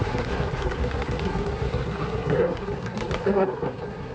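Two-cylinder John Deere tractor engine running slowly with a rapid low putt-putt, the tractor creeping along under light throttle. Two brief louder bursts come about two and a half and three and a half seconds in.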